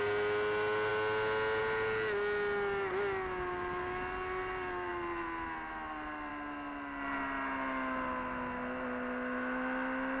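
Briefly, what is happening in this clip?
Sport motorcycle engine heard from on board at racing speed.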